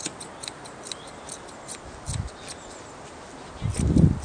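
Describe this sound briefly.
Thinning scissors snipping through a Scottish terrier's coat.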